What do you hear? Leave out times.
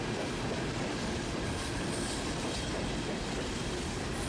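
Empty Norfolk Southern coal cars rolling past on the rails: a steady rumble and clatter of steel wheels.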